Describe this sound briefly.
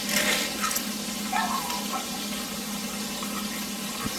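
Meat frying in a pan with a steady sizzle.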